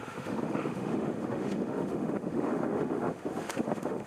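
Wind buffeting the camera microphone: a loud, continuous rough rumble with a few sharp clicks near the end.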